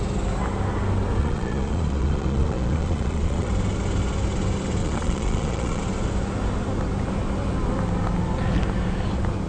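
Honeybees buzzing around an open hive in a steady, unbroken drone while a brood frame full of bees is lifted out and inspected.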